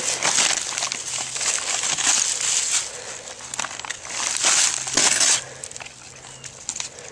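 Great Pyrenees dog tearing at a paper feed sack, the bag crinkling and rustling in repeated bursts, with one sharp snap about four and a half seconds in.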